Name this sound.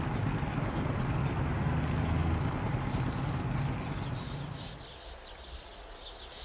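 vehicle engine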